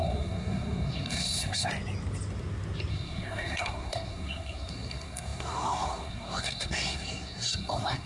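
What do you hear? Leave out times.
Soft whispering and breathing close to the microphone over a low handling rumble.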